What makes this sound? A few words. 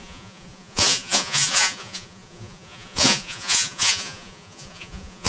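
airsoft pistol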